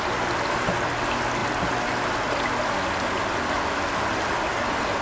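Stream water running steadily, an even rushing and trickling.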